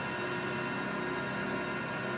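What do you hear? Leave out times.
Okamoto 12 x 24 surface grinder's spindle running with no wheel fitted: a steady, even hum with several steady higher tones, running nice and smooth.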